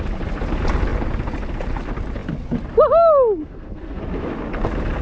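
Mountain bike descending a rough dirt trail: a steady rush of tyre and rolling noise with scattered small knocks and rattles from the bike going over stones. About two and a half seconds in, the rider gives a short exclamation that rises and falls in pitch.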